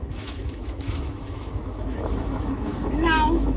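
A dog whining: one short, high call about two and a half seconds in, over a low steady rumble.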